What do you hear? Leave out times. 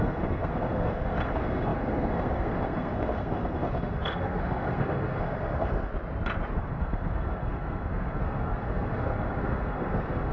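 Roller coaster ride heard from on board: a steady rush of wind and rumble of the train running along the track, with scattered sharp clacks.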